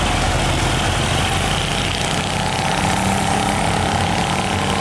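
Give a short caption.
Road traffic: diesel trucks and motorbikes running past on a winding road, a steady mix of engine and tyre noise.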